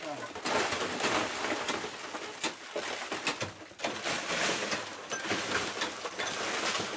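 Steel tool working the rock face of a gold-mine tunnel, a continuous gritty clatter of chipping and scraping rock with scattered sharp knocks.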